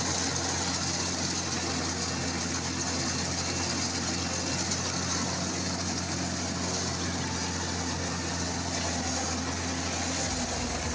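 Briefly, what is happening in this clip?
Rice combine harvester running steadily while it cuts ripe rice: a loud, even engine hum with the machine's working noise over it.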